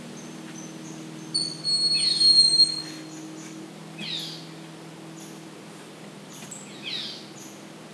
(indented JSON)
{
  "title": "Mikisew Provincial Park, Ontario, Canada - Broad-winged hawk",
  "date": "2016-07-24 19:00:00",
  "description": "Broad-winged hawk on top of tall tree, several other species heard. Also passing car, distant motorboats. Zoom H2n with EQ and levels post.",
  "latitude": "45.82",
  "longitude": "-79.51",
  "altitude": "363",
  "timezone": "America/Toronto"
}